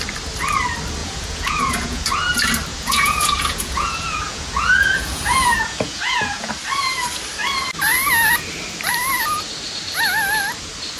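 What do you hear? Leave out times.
Young puppy whimpering.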